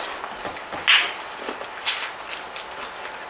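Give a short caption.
Eating sounds: wet smacks and clicks from biting into and chewing a cob of butter-sauced corn.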